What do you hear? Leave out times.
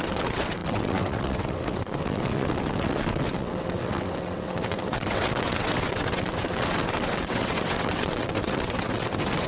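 Flex-wing microlight trike in flight: a steady engine drone under heavy wind rush on the microphone in the open cockpit.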